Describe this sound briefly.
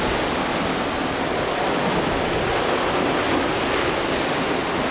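Sea waves breaking and washing over rocks at the shoreline, a steady rushing surf noise that does not let up.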